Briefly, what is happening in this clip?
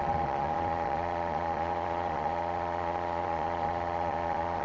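Flylight Dragonfly microlight trike's engine running steadily in flight, holding one even pitch.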